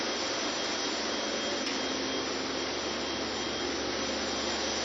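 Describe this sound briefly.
A chemical tanker's engine-room machinery running: a loud, steady din of engines and pumps, with a few constant hums through it.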